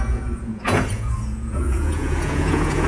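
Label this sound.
truck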